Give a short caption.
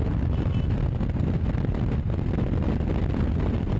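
Steady low wind rush and road noise from a Honda Varadero V-twin motorcycle riding at speed.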